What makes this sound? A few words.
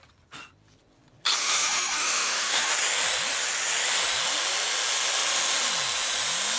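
circular saw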